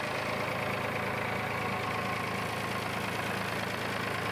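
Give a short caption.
David Brown 780 Selectamatic tractor's three-cylinder diesel engine idling steadily.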